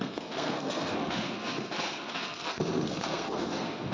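Diwali firecrackers going off on the ground as a dense, continuous crackle of rapid pops.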